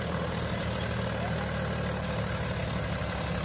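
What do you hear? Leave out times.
Powertrac Euro 50 tractor's diesel engine running hard under load as it hauls a loaded trolley through deep sand.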